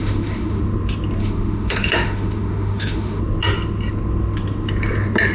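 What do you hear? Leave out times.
Metal fork and knife clinking and scraping on a ceramic plate while cutting a soft spinach omelette.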